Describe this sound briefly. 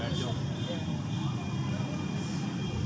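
Steady low background rumble of an open-air space, with indistinct voices.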